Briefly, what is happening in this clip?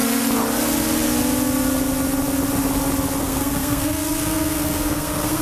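Onboard sound of an FPV radio-controlled aircraft's motor and propellers: a steady tone whose pitch rises and falls with the throttle, over wind rushing past the microphone.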